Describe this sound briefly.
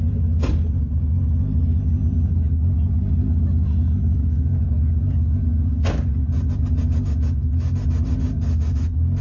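Nissan S15 Silvia under way, heard from inside the cabin: a loud, steady low rumble of engine and road noise.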